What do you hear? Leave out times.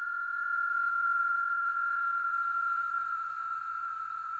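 3D-printed whistling spinning top, its hollow chamber with two chamfered slits acting as a resonator, giving a loud, scream-like whistle as it spins. The pitch sinks slowly and the sound fades as the top slows down.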